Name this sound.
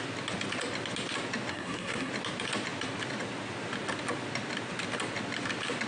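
keyboard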